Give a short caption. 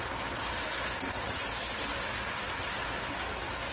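Bottle gourd, carrots, meat and pancit noodles sizzling in a pan as a wooden spatula stirs them, with a few sharp clicks of the spatula against the pan.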